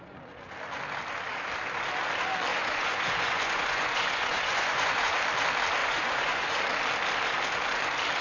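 Large stadium crowd applauding, swelling up about half a second in and then holding steady, on an old film soundtrack.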